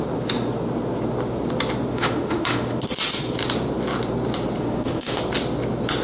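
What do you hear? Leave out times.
Blue crab shells cracking and snapping as they are picked apart by hand. Scattered sharp cracks and clicks.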